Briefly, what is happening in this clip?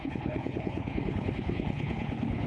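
Chinese single-cylinder horizontal diesel engine running steadily after an electric start, with a dense even firing beat.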